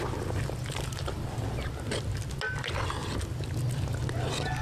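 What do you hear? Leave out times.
A pot of soup simmering while a metal ladle stirs it, knocking and clinking against the aluminium pot with scattered sharp clicks.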